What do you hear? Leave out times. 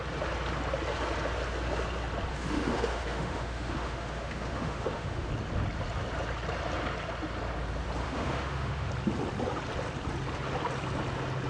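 Calm, shallow seawater lapping gently at a sandy beach.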